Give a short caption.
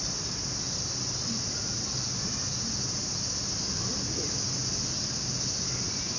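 A steady, unbroken high-pitched drone from a chorus of insects, with a faint low hum underneath.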